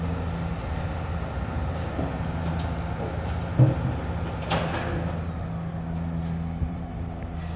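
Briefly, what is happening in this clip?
Autocar ACX front-loader garbage truck's engine running steadily.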